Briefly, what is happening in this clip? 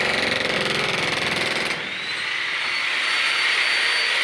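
A 16 kg electric demolition hammer runs continuously with a loud, rapid hammering as its chisel breaks up a concrete floor.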